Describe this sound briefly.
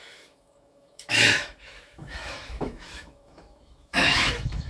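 A man breathing hard from exertion during Navy Seal burpees: about half a dozen loud, forceful breaths at uneven spacing, with quieter gaps between them.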